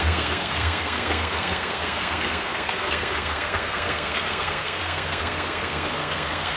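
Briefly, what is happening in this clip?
O gauge model train, a Santa Fe F3 diesel pulling streamlined passenger cars, running on elevated three-rail track with a low rumble of motor and wheels.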